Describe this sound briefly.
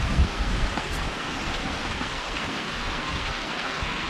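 Cascading mountain creek rushing over rocks: a steady, even hiss of water.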